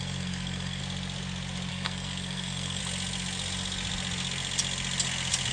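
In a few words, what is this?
tractor engine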